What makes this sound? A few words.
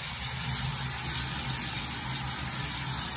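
bathtub faucet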